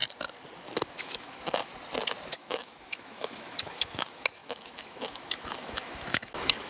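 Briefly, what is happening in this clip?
Close-up eating sounds: crunching and chewing through the shells of cooked field crab, with spoons clicking against plates, in a quick, irregular run of sharp clicks and crunches.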